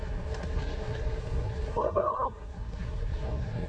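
Wind buffeting the microphone of a camera riding on a gravel bike, over the rolling noise of tyres on a dirt track. About two seconds in, a short high tone wavers up and down a few times for half a second.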